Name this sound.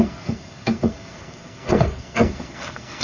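statue parts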